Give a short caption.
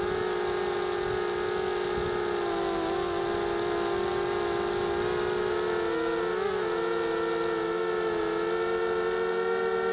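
250-size FPV quadcopter's brushless motors and propellers whining steadily, picked up close by the onboard camera.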